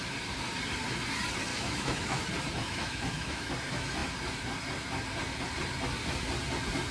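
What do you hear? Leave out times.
A heritage railway passenger carriage running along the track, heard from its open window: a steady rumble of wheels on rail with a rush of air.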